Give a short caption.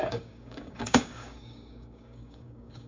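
Kitchen counter handling sounds: scattered clicks, taps and knocks of plastic containers, lids and a glass jar set down on a wooden cutting board, over a steady low hum.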